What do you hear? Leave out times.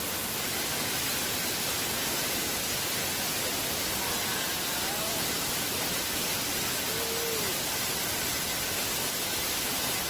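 Loud, steady rush of a waterfall heard from right beneath the falling water, with spray splashing close by.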